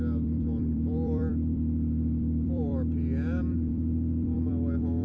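Steady low drone of a car being driven, heard from inside the cabin, with a voice heard briefly at intervals over it.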